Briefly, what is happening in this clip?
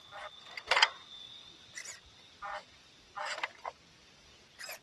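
WPL C24 RC crawler's electric motor and gearbox whirring in short bursts as it inches over a rock ledge on short throttle pulses.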